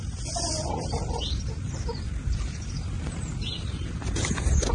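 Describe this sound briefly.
Chickens dust bathing in loose dirt.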